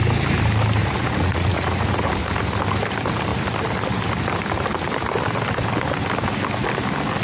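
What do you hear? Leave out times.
Heavy rain falling steadily on a wet street, as a dense even hiss.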